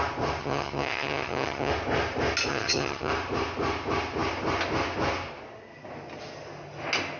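Plastic spatula stirring and scraping a simmering dark sauce around a frying pan, in quick rhythmic strokes about three a second, stopping about five seconds in. A single sharp tap follows near the end.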